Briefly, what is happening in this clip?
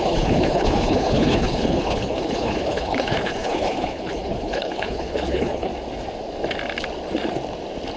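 Shallow stream water rushing and gurgling around an inflatable packraft as it is paddled downstream, with scattered splashes and knocks from the double-bladed paddle.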